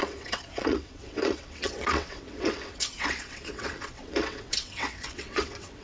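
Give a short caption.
Hard ice chunks bitten and chewed, a dense, irregular run of sharp cracks and crunches.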